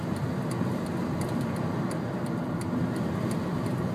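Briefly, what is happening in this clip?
Steady road and engine noise inside a moving car's cabin.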